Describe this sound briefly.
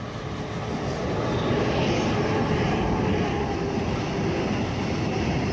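A freight train carrying lorry trailers on its wagons approaches and rolls past close by, its wheels rumbling and clattering on the rails.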